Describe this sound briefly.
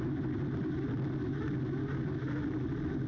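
Unlimited hydroplane Miss HomeStreet's turbine engine running flat out at racing speed, a steady drone mixed with rushing water and wind, heard from on board the boat.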